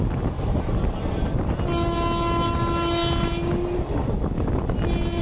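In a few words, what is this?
train horn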